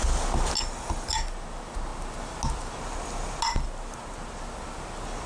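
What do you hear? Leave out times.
A fork clinking against the bowl while coating peanut butter balls in melted chocolate: about six sharp, ringing clinks at irregular intervals.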